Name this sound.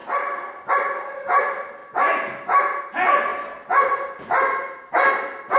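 dog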